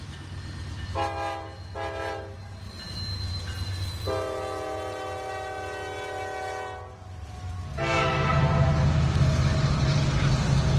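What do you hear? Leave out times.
Train horn sounding short chords.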